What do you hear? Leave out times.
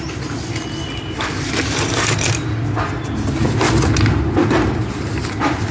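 Thick slate pencils clicking and clattering against each other as a hand stirs through a loose heap of them, in irregular light knocks, over a steady low rumble.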